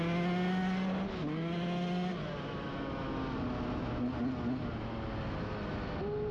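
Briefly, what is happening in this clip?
Dirt bike engine heard from on the bike, climbing in pitch and dropping sharply at each upshift in two runs of quick gear changes.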